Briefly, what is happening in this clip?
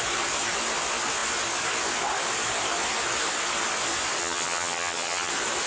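Shallow stream running over stones.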